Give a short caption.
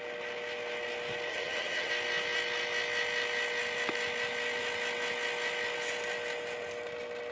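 Homemade rotisserie humming steadily as its motor turns the spit.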